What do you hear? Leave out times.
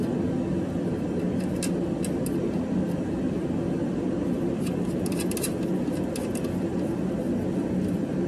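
A steady mechanical whir runs throughout.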